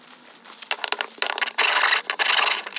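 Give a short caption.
Steel hand tools scraping and filing old paint and japanning off the cast-iron body of a Stanley No. 220 block plane: many short, irregular scraping strokes.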